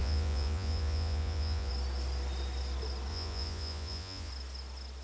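Crickets chirping in a steady high trill over a low steady hum, the whole fading out gradually.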